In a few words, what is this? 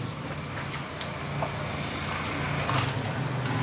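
vehicle engine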